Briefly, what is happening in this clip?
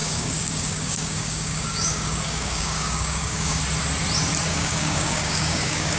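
Outdoor ambience: a steady low hum and hiss.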